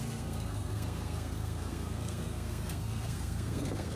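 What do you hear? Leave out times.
Off-road vehicle's engine running with a steady low drone as it drives a rough, rocky dirt trail.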